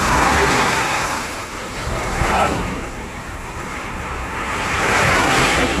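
Small waves breaking and washing up a sand beach: two swells of surf, one about half a second in and one near the end, with quieter wash between.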